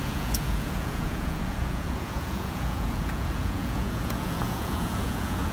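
Road traffic, cars passing, with a steady low rumble.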